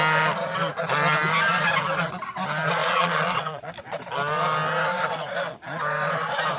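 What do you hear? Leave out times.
A flock of domestic waterfowl calling over one another. A few scattered calls come first.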